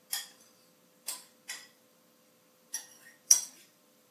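A small ceramic bowl knocked against a large ceramic mixing bowl as feta is emptied into it: about six sharp clinks, the loudest about three and a half seconds in.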